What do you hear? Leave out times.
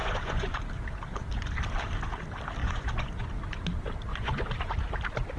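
River water splashing and sloshing as a puppy is washed by hand in the shallows, many quick irregular splashes over a steady low rumble.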